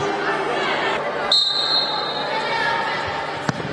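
Referee's whistle blown once, short and shrill, about one and a half seconds in, signalling the restart of play, over voices and chatter echoing in a large sports hall. A single sharp ball kick near the end.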